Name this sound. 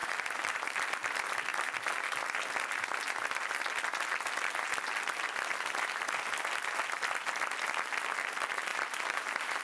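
audience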